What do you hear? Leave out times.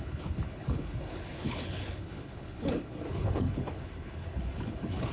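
Handling noise: several irregular knocks, clunks and scrapes of things being picked up and moved by hand, with no engine running.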